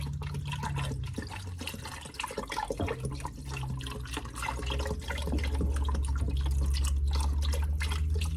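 Chicken broth glugging and splashing as it pours from a carton into a crock pot, over a low steady hum.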